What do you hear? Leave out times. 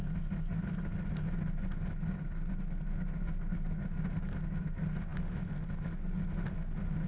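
A vehicle's engine droning steadily, with road noise, while the vehicle drives along.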